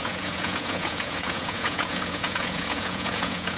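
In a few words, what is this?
rain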